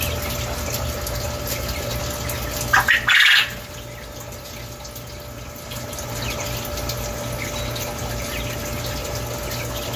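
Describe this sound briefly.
Caged coturnix quail calling.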